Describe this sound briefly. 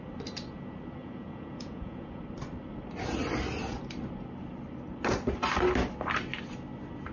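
Snap-off utility knife drawn along a steel ruler, slicing through a small stack of grid-paper diary sheets on a cutting mat.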